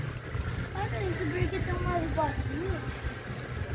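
Voices talking faintly for a couple of seconds, over a steady low rumble.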